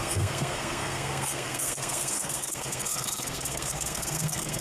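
A metal spoon scraping and pressing blended vegetable puree through a fine stainless mesh strainer: faint, rapid scratchy strokes that thicken after the first second or so, with a couple of soft knocks at the start.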